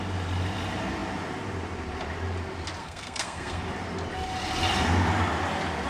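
Pickup truck engine running at low revs as the truck backs slowly, with a sharp knock about three seconds in and scraping a couple of seconds later as a heavy steel electrical cabinet shifts on the tailgate edge and the concrete floor.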